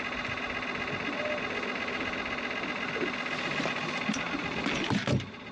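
Boat motor running with a steady whirring hum, then a quick cluster of sharp knocks about four to five seconds in, after which the hum drops away.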